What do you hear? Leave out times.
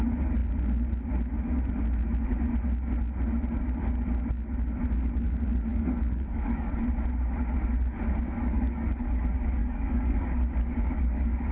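Wind rushing over the microphone of a camera on a racing bicycle at speed: a steady, loud low rumble.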